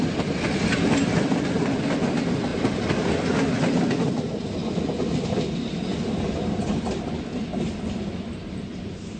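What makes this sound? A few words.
diesel locomotive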